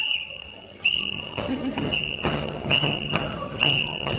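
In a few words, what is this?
whistle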